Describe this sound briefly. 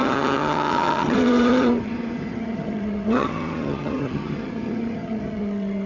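Audi R8's V10 engine on its stock exhaust at light throttle.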